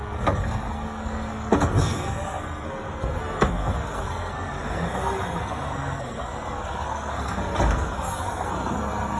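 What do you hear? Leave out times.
Front-loading garbage trucks working: the diesel engine runs steadily while wheeled carts and a steel dumpster are lifted and tipped.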